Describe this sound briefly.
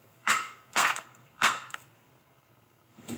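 Sharp knocks from the hard polymer caps of a pair of tactical knee pads being handled and knocked together.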